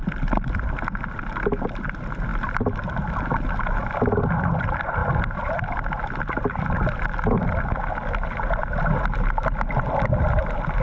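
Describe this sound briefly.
Underwater sound heard through a submerged camera: muffled gurgling and sloshing of water with irregular low rumbles, over a steady mechanical hum.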